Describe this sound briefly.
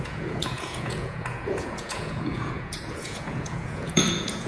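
Wooden chopsticks clinking against a stainless steel bowl: scattered light ticks.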